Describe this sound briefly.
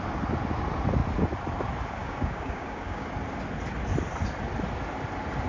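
Highway coach's diesel engine running with a steady low rumble.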